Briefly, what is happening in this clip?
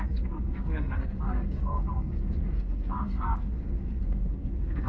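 Cabin noise inside an Airbus A320-200 rolling along the runway after landing: a loud, steady low rumble.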